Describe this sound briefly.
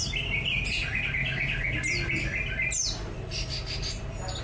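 Caged Horsfield's bushlark (branjangan, Mirafra javanica parva) singing in the trotol style.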